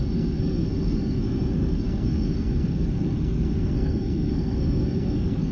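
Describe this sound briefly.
Steady cabin roar of a Boeing 757-200 on final approach, heard from a window seat beside the engine. Faint high whining tones drift slowly up and down in pitch over it.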